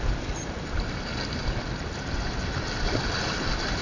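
Small waves washing against a rocky shoreline, a soft steady wash that swells slightly near the end.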